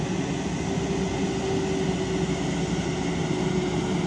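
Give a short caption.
Rolls-Royce Trent 7000 turbofans of an Airbus A330-900neo running at taxi idle: a steady jet whine and rumble with a hum that wavers a little in pitch.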